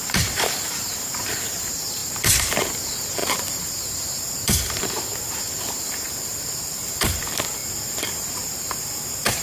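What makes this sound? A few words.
chopping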